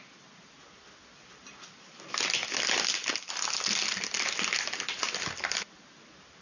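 Plastic snack wrapper of a choco pie crinkling loudly as hands pull it open, starting a little under two and a half seconds in and lasting about three and a half seconds before stopping abruptly.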